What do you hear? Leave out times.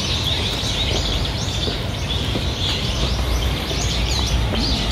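Many small birds chirping in a dense, continuous chatter, over a low steady rumble of outdoor background noise.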